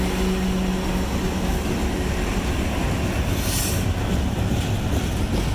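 Trailing diesel locomotives of a freight train passing close at speed, a GE rebuilt AC44C6M and a GE Dash 9-44CW, with the steady drone of a diesel engine that fades about a second in. A steady rumble of wheels on rail follows as the locomotives and the first container cars go by, with a brief high-pitched sound about three and a half seconds in.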